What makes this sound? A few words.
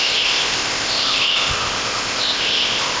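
chirping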